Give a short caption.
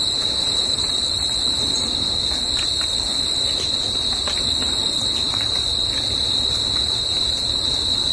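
A chorus of crickets singing: a steady, unbroken high-pitched trill.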